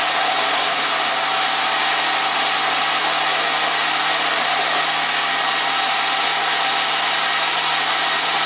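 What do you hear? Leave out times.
Electric countertop blender running continuously, pureeing a green tomatillo and serrano salsa with cilantro, onion and garlic.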